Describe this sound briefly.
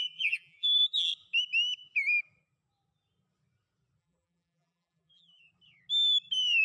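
Oriental magpie-robin singing.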